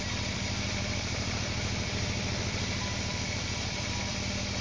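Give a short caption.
Homemade band sawmill running steadily, its band saw blade cutting through wadang timber. A constant low motor drone sits under the hiss of the blade in the wood, with no breaks.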